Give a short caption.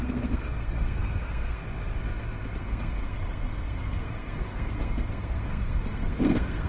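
Off-road dirt bike engine under way on a trail, its pitch climbing several times as the rider opens the throttle and pulls through the gears.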